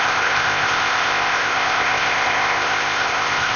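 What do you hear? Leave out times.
Homemade turbojet engine running steadily at idle: a constant rushing noise with a steady high whine over it.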